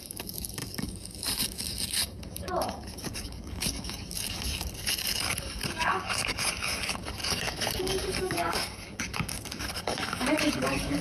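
Paper wrapping torn and unfolded by hand from a small gift box, a quick run of sharp crinkles and tears that starts about a second in.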